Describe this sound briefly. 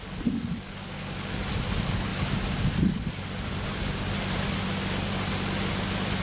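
Motorboat engine running steadily.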